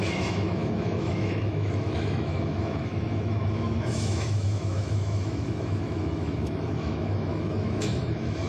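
Loud steady rumble with a low drone, broken by short hissing bursts about every four seconds.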